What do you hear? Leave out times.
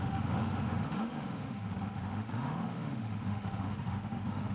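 Ford Mustang Cobra V8 idling loudly and steadily.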